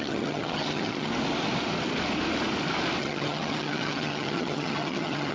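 Steady rushing and splashing of water from a backyard spa's fountain jets spilling into the swimming pool.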